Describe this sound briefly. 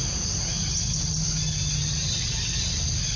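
Steady high-pitched drone of a forest insect chorus, two even tones that hold unbroken, over a low rumble.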